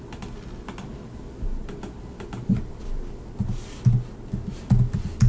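Keystrokes on a computer keyboard: irregular taps and clicks, louder and more frequent in the second half.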